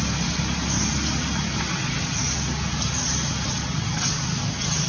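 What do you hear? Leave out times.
Steady low rumble of a running engine.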